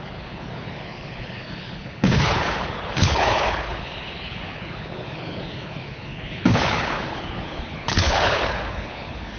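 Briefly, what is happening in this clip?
Aerial firework shells bursting overhead.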